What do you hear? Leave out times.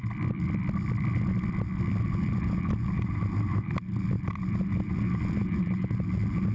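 Mountain bike rolling downhill over rough dirt singletrack, heard through the camera riding along: a loud, steady rumble of wind and trail vibration with constant small rattles and knocks.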